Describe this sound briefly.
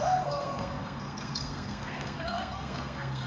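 A basketball bouncing on a hard court floor, with several sharp knocks.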